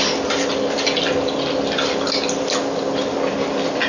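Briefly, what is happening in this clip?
Eating sounds at close range: wet smacking and chewing of noodles and chewy rice cakes, with scattered light clicks from chopsticks, over a steady low hum.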